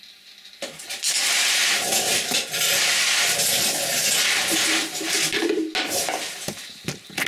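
Loud, close rustling and scraping of the camera being picked up and handled, followed by a run of sharp clicks and knocks from about five and a half seconds in.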